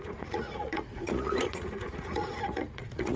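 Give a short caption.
Toro 22-inch self-propelled mower's small engine running unevenly, its steady note breaking up, with irregular sharp clicks and pops. The rough running is a sign that the engine needs a tune-up.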